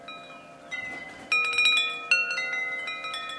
Garden chimes
Early March in South Yorkshire, close to the Moors of the Pennines. You may hear some of the wind noise as well as some of the garden birds in the background.
breeze, chimes, field-recording, rural-garden, sparrows